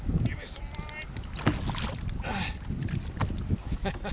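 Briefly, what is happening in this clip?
Wind buffeting a kayak-mounted camera microphone at sea, with water lapping against the kayak hull and occasional small knocks.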